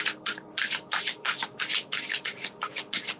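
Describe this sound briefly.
Deck of reading cards being shuffled by hand.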